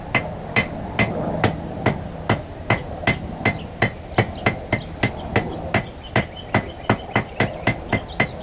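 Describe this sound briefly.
Hand hammer flattening the hot file steel of a fire striker on an anvil.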